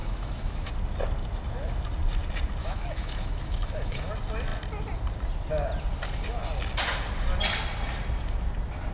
Schinkestraße, Berlin - playground ambience
playground Schinkestr. ambience in pandemic lockdown
(Sony PCM D50, AOM5024)